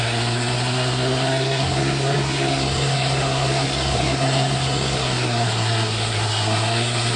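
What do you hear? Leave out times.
Sonalika DI-750 III tractor's diesel engine working under load as it pulls a disc harrow through soil.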